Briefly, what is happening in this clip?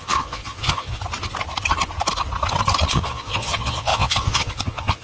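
Gloved hands working a plastic electrical wall box and its cable: irregular clicks, knocks and rustling as a wire nut is twisted on and wires are fed into the box.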